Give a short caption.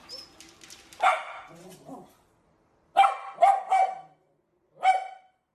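A dog barking.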